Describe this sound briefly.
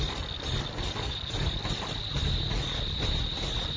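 Fully automatic double-head earloop welding machine for three-layer surgical masks, running in production. It makes a steady high-pitched whine over a low hum.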